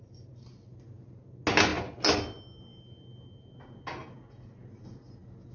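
Metal gas-hob pan support set down onto the hob: two loud clanks close together about one and a half seconds in, a short metallic ring after them, and a lighter knock about three and a half seconds in.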